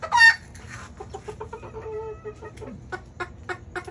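Miniature chickens clucking in short repeated notes, with one loud cry about half a second in and a drawn-out call about two seconds in.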